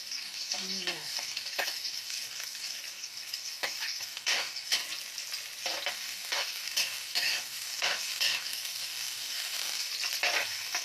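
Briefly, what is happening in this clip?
Sliced onions sizzling in hot oil in an aluminium wok, with a metal spatula clinking and scraping against the pan at irregular intervals as they are stirred.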